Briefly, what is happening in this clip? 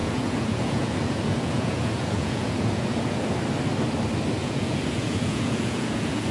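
Steady rushing noise of stream water tumbling over rocks at a waterfall.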